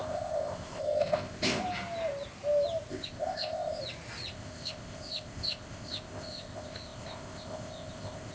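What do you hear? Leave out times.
A hen clucking in a long wavering run.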